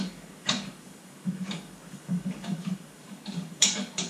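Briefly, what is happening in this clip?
Irregular metallic clicks and clacks of a Springfield Armory M1A's operating rod and bolt being worked by hand while the op rod is fitted into its track during reassembly.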